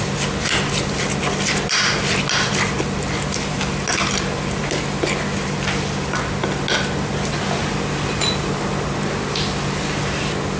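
Wooden spoon clinking and scraping against a ceramic bowl while stirring a chili-pepper seasoning sauce: a string of sharp, irregular clicks that trail off near the end, over a steady low hum.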